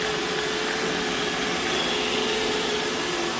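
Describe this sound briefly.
Steady machine hum with a hiss, running evenly without a break.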